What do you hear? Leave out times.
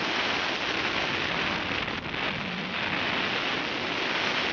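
Wind rushing over a microphone on a hang glider in flight.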